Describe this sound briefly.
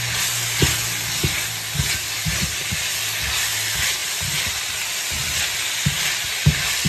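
Ground meat, bell peppers and onions sizzling steadily in a nonstick skillet while a spatula stirs them, scraping and knocking against the pan at irregular moments.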